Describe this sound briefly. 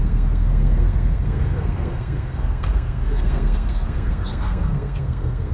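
Steady low drone of a MAN double-decker city bus driving, heard from inside on the upper deck, with faint voices in the background.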